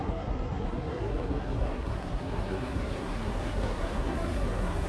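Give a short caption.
Wind buffeting the microphone on a ship's open deck: a steady rough noise with a heavy low rumble, without a clear impact.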